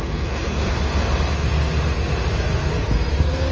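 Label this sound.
loader engine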